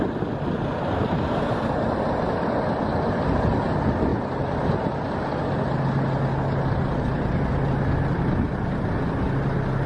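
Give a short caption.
MAN TGS 24.440 truck's 12.4-litre straight-six diesel idling steadily.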